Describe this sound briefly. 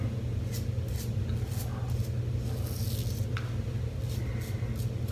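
Feather AS-D2 stainless safety razor scraping faintly through lathered stubble in a series of short strokes on the against-the-grain pass, over a steady low hum.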